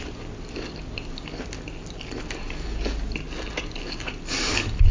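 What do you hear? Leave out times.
A person chewing and biting a KFC Smoky Red grilled chicken leg, close to the microphone.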